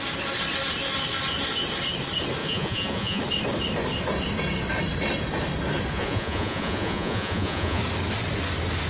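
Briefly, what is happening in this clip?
Freight cars rolling past.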